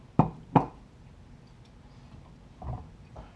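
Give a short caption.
Salt brine poured slowly from a glass jar into a mason jar packed with peppers for lacto-fermentation, a faint trickle.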